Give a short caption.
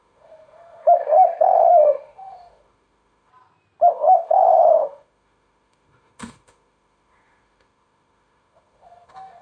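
Spotted dove of the 'kuk 3' call type cooing: four separate phrases of low coos, the later two ending in a quick run of short falling notes.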